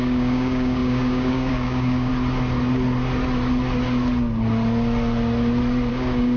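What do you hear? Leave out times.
Mitsubishi Pajero engine running hard under load, heard from inside the cabin.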